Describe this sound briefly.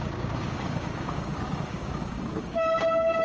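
Diesel railcar's engine running with a low, steady rumble.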